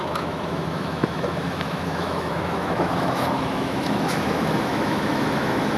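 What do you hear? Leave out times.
Vehicle engines idling steadily, with a few short sharp knocks and clicks as wooden boards are shifted under a front tyre.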